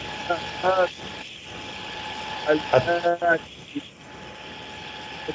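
Two short, quiet snatches of a person speaking over a call line, about a second in and again around three seconds in, with a steady hiss underneath.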